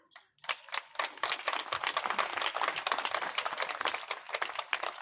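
Small crowd applauding. It starts about half a second in and thins out near the end.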